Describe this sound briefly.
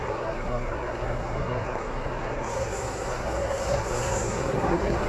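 MTR M-train electric multiple unit running through a tunnel, heard from inside the car: a steady rumble of wheels on rail and running gear with a faint hum.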